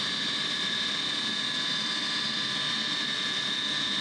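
Industrial machine running steadily: an even rushing noise with several steady high-pitched whines on top, with no change over the few seconds.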